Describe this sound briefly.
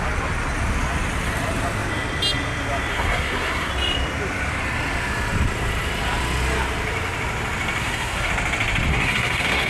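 Road traffic passing on a town street.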